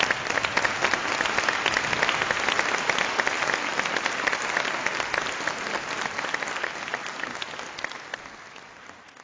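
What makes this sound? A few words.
audience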